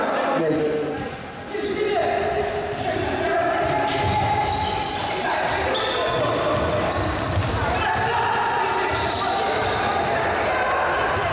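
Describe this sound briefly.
Live futsal play in an echoing sports hall: the ball being kicked and bouncing on the wooden court, with players calling and shouting throughout.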